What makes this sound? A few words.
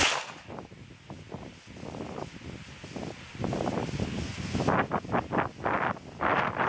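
pistol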